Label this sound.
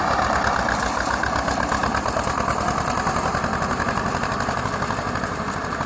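tractor engine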